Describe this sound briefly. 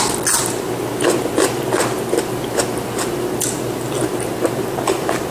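A person eating close to the microphone: chewing with a run of short, wet mouth clicks.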